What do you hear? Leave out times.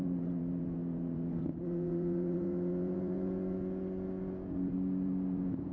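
A Kawasaki Z900's 948 cc inline-four running through an Akrapovic carbon full-system exhaust under way.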